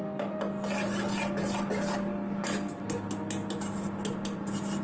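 A metal utensil scraping and clinking against a stainless-steel mixing bowl as thick cake batter is stirred by hand, in short irregular strokes. A steady low hum runs underneath and stops about three seconds in.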